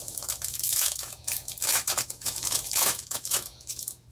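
Foil wrapper of a Yu-Gi-Oh booster pack crinkling and tearing as it is handled and ripped open by hand, a run of irregular crackles with the loudest about three seconds in.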